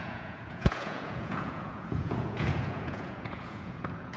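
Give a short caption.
Hockey practice on an indoor ice rink: about a dozen sharp knocks and thuds at irregular intervals, pucks and goalie equipment striking each other and the boards, with indistinct voices in the background.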